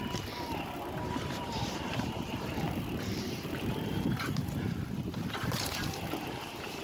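Mountain bike ridden uphill on a trail: steady tyre and drivetrain noise with scattered clicks and rattles from the bike, and a sharper knock near six seconds in.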